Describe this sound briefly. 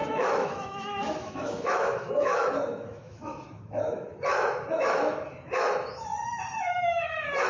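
Dogs barking over and over, many barks overlapping.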